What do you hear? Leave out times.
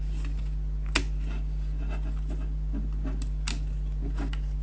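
Small wooden puzzle pieces being handled and fitted together.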